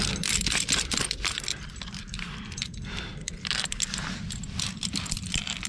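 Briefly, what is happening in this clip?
Aluminium carabiners and quickdraws on a climbing harness rack clinking and jangling in irregular bursts as the climber moves and handles the gear.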